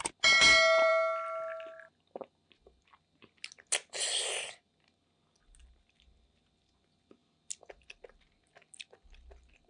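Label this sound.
eating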